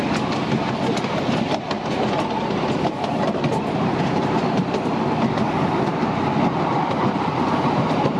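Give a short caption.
Miniature railway train hauled by a diesel-outline locomotive: the engine runs steadily.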